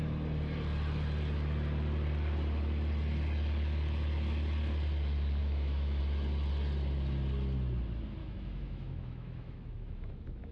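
Motorized outrigger fishing boat's engine running steadily at speed, then slowing and cutting off about seven and a half seconds in. Wind and water noise is left after it stops.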